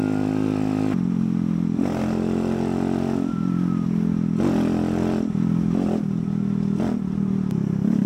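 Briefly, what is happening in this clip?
Kawasaki Z125 Pro's 125 cc single-cylinder four-stroke engine running through an aftermarket exhaust while being ridden: the revs rise and fall with the throttle and gear changes.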